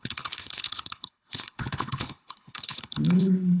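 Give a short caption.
Typing on a computer keyboard: irregular runs of keystroke clicks while an equation is entered.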